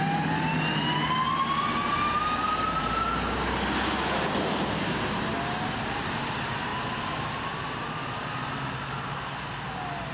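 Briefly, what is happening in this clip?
Scania fire tanker on an emergency run, its diesel engine and tyres passing close.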